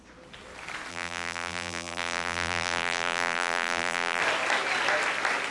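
Congregation applauding, the clapping building up over the first couple of seconds and then holding steady.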